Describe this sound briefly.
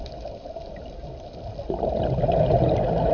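Muffled underwater sound through a camera housing.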